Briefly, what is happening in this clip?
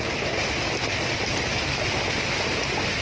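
Steady rain falling on garden foliage and wet ground, with occasional single drops ticking out of the hiss.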